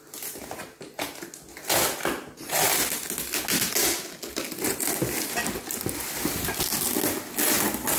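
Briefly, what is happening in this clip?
A cardboard box being opened.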